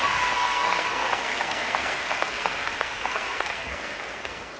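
Audience applause: many hands clapping, loudest at the start and dying away over the last couple of seconds.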